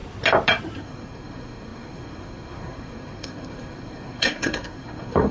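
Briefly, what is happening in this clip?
Light clinks and knocks of tableware, a fork and a glass plate on a cloth-covered desk.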